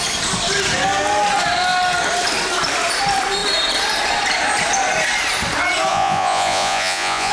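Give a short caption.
Basketball dribbled on a hardwood court, the bounces echoing in a large gym, over continual voices of players and spectators.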